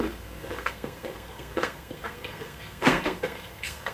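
A person chewing crisp fried yam: scattered soft crunches and wet mouth clicks, the loudest about three seconds in.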